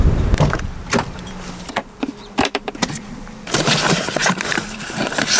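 Low wind rumble on the microphone at first, then a few separate clicks and knocks. From about three and a half seconds in, dense crinkling and rustling of plastic bags and packaging as a hand rummages through a soft cooler.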